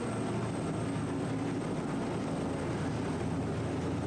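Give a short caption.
Churning wake water rushing behind a catamaran tour boat under way, with wind on the microphone and the steady drone of its twin turbocharged Detroit Diesel engines underneath.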